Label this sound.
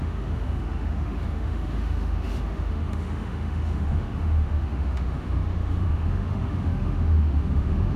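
bus engine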